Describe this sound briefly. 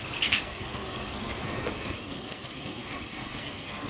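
Toyota Platz petrol engine running steadily at idle, with two louder spells of mechanical noise.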